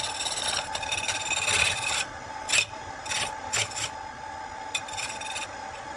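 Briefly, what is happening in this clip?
Wood lathe spinning a spindle while a turning gouge cuts it, a rough scraping shaving sound that swells and fades as the tool is worked along the piece, over a steady whine.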